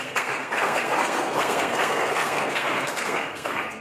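Audience applause: many hands clapping in a dense patter that begins suddenly and thins out near the end.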